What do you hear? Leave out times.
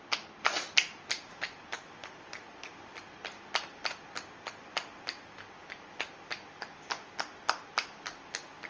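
Percussive head-massage tapping: palms pressed loosely together strike the scalp and forehead, the loose fingers clapping against each other in sharp clicks.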